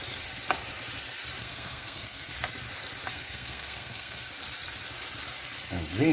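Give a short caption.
Diced tomatoes and onions in butter sizzling steadily in a frying pan as they cook down.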